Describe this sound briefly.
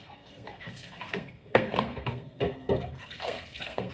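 Water running from a kitchen tap and splashing over a plate being rinsed in a stainless-steel sink, with a few sharp knocks of dishware against the sink.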